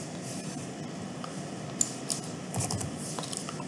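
A few faint computer keyboard keystrokes, scattered light clicks mostly from about two seconds in, over a low steady room hum.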